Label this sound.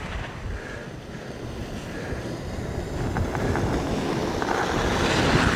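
snowboard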